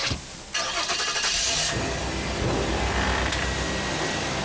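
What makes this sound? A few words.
car engine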